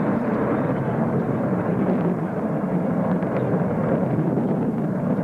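Steady jet noise from a B-1B Lancer's four General Electric F101 turbofan engines as the bomber flies past, holding an even level.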